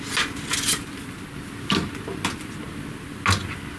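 Handling noise from a carbon feeder rod and a measuring tape: a handful of short, sharp clicks and taps, the loudest shortly after the start and near the end.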